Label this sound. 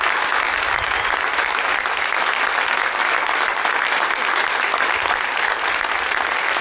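applause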